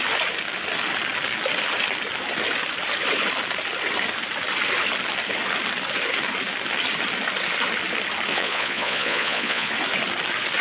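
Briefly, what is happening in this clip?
Heavy rain falling onto standing floodwater, a steady splashing hiss.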